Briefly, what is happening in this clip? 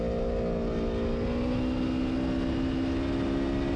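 Aprilia Tuono V4 Factory's V4 engine at race pace, heard from a camera mounted on the bike: the engine note climbs and drops again and again with throttle and gear changes.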